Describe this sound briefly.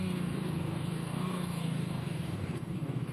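A motorcycle engine running as it rides over a rough sandy track, passing close by a Mahindra B 275 DI tractor's running diesel engine. The noise is steady.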